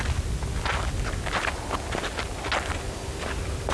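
Stony gravel crunching in short, irregular crackles, about two or three a second, over a steady low rumble.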